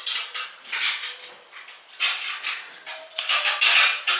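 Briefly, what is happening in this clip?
Repeated short rustling and scraping noises, a dozen or so quick bursts with brief gaps between them.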